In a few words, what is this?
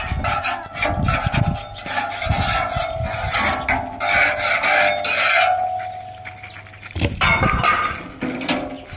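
wheelbarrow scraping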